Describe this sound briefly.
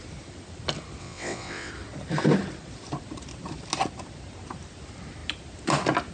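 Small handling sounds of objects being moved on a workbench.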